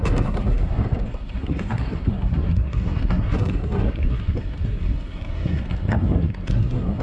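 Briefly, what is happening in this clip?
Wind rushing over the microphone of a camera on a mountain bike being raced, with tyre noise and frequent short clattering knocks as the bike goes over rough gravel.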